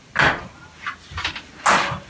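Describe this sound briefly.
Double-hung sash window being worked by hand.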